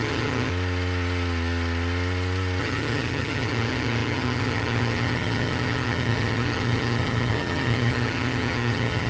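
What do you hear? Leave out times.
Two-stroke gas engine of a portable rail drill running at high speed while its hole saw cuts a bolt hole through a steel rail.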